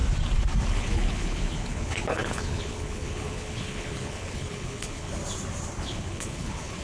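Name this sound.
cooking pot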